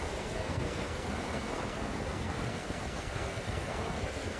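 Wind buffeting the microphone over the steady wash of breaking surf, a continuous rushing noise with a heavy, fluttering low rumble.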